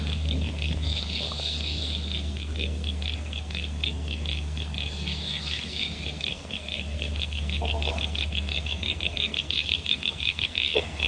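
Frogs calling from a shallow creek: a continuous, fast, even train of faint high-pitched pulses, with a low steady rumble beneath.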